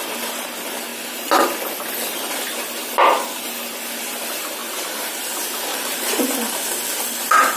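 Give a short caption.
Cooked rice being layered by hand from a steel plate into a clay pot of simmering chicken masala: a steady low hiss of the pot underneath, broken by a few sharp knocks of the plate and kitchenware.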